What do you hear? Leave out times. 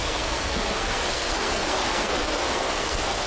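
Small waves washing onto a sandy beach.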